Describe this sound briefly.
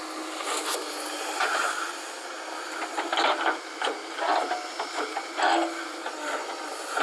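JCB 3DX backhoe loader's diesel engine running steadily while its front loader bucket digs into soil and stones.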